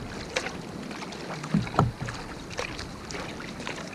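Kayak paddling: a double-bladed paddle dipping into the sea with splashes and drips, over a steady hiss of water and wind. The loudest splash comes about two seconds in.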